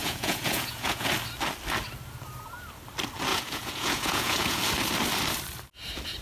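Irregular crackling rustle, like leaves and grass being brushed, in two spells with a short pause between, stopping abruptly near the end.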